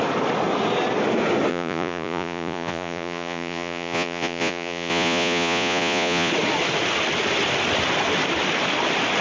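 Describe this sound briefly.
Rocky mountain stream rushing and splashing over boulders in a small cascade, a steady loud noise of water.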